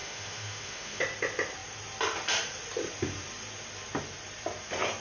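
Spoon clinking and tapping against a jar of red chilli powder while the powder is scooped out and sprinkled: a dozen irregular short clicks, starting about a second in, over a faint steady hiss.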